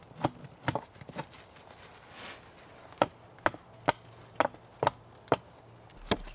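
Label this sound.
hatchet, saw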